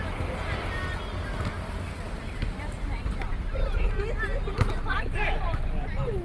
Dayong Rd., Yancheng Dist. - At the roadside
At the roadside, Play basketball, The pedestrian, Traffic Sound